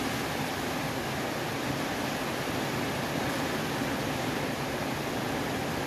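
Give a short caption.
Heavy rain pouring steadily, a dense even hiss of downpour.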